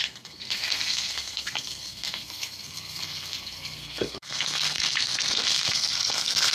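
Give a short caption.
Hot oil sizzling under banana-leaf-wrapped fish parcels laid on an iron dosa griddle.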